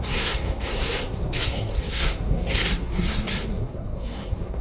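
Trampoline springs and mat rasping with each bounce in a steady rhythm of about three bounces every two seconds, fading out near the end.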